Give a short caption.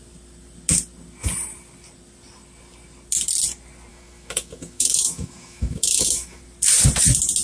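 Small ratchet wrench clicking in short, irregular runs while bolts are tightened on an outboard motor's engine block, with light metal clinks of the tool against the parts.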